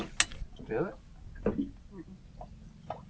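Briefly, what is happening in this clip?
Indistinct talk.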